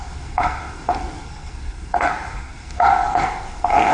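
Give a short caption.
A metal spoon knocking and scraping against a small metal pan while raisins are stirred and fried in ghee.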